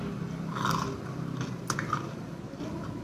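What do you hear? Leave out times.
Person biting into a deep-fried crispy paneer momo.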